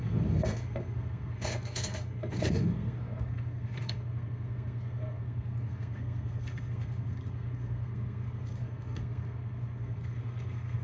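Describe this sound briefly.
Clatter of plate and utensils as cooked ribs are handled on a kitchen counter: scattered clicks.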